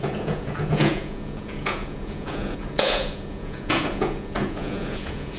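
Plastic knocks and clicks, about one a second, from a Braava Jet M6 mopping robot's lid and water tank being handled, opened and pressed shut so the robot can start. A steady low hum runs underneath.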